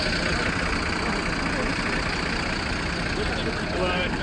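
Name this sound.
bus engine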